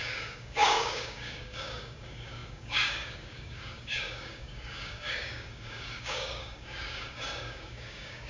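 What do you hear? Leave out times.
A man breathing hard under exercise exertion.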